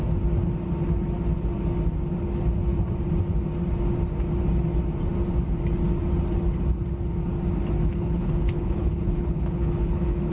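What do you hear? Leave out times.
Airliner cabin noise while taxiing: a steady engine drone over a heavy low rumble, with a constant hum.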